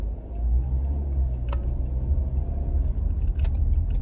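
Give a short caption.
Road noise inside a moving car at low speed: a steady low rumble of engine and tyres.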